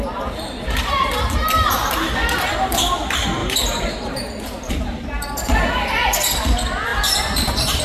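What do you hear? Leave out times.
A basketball dribbled on an indoor court, with players' footsteps.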